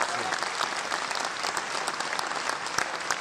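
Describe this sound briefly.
A large audience applauding, many hands clapping in a steady, dense patter.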